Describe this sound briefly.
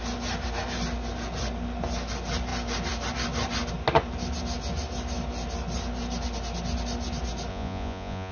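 Fingers rubbing soft chalk pastel into paper to blend it, a dry scratchy rubbing in bouts of quick back-and-forth strokes with short pauses between them.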